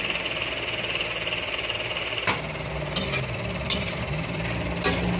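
Bitter melon and tomato sizzling in an aluminium wok, then a spatula knocking against the pan about five times as the vegetables are stirred, starting about two and a half seconds in.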